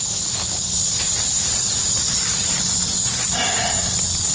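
A steady high-pitched chorus of crickets, with faint rustling and footsteps through grass and leaves.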